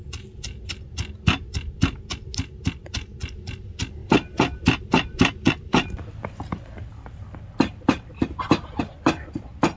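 Knife chopping on a wooden cutting board: a steady run of sharp taps, about three a second. The taps grow louder about three and a half seconds in, stop briefly, then start again.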